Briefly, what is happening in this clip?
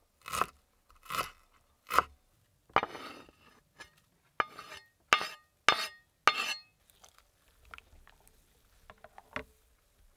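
Kitchen knife chopping fresh dill on a wooden cutting board.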